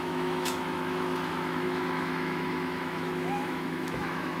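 Steady hum of a boat motor running under the fishing boat, unchanging in pitch, with a light wash of wind and water noise.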